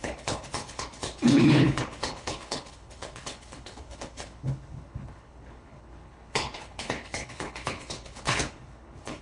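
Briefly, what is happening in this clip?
A tarot deck being shuffled by hand, a rapid run of crisp card flicks in two spells with a short pause in between.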